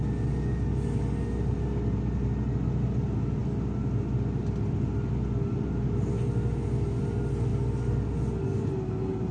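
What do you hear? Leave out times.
SDLG wheel loader's diesel engine running steadily as the machine drives.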